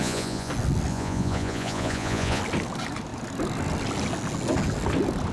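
Wind buffeting the microphone over open, choppy sea, with water sloshing and slapping irregularly against the boat's hull.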